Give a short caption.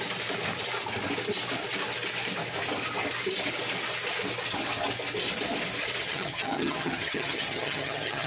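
Plastic drinking straws rustling and clicking lightly as they are bent, bundled and tied.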